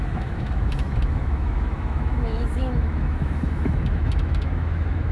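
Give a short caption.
Steady low rumble of road and engine noise inside a moving car's cabin.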